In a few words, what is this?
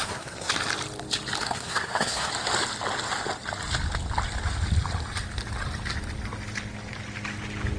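rain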